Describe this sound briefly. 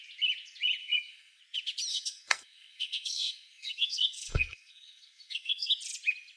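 Many small birds chirping and trilling steadily.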